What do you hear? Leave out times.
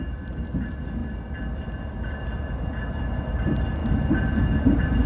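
Diesel locomotive of a Norfolk Southern light-engine move (GE ES44AC) running nearby out of sight.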